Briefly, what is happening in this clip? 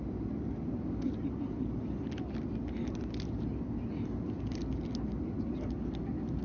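Steady low rushing cabin noise of an Airbus A330 airliner, even in level throughout.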